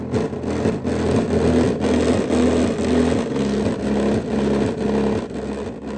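A 3-inch AMW home-theater speaker driver in a Kinyo SW-6106 subwoofer box, playing a quick run of changing bass notes loudly, with the cabinet rattling and buzzing along. It fades out near the end.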